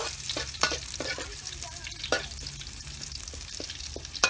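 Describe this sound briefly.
Metal spatula scraping and clinking against a metal wok while stirring food frying in hot oil, over a steady sizzle.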